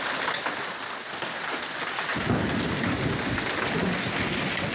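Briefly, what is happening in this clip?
Hail and heavy rain pelting pavement and parked vehicles in a dense, steady hiss.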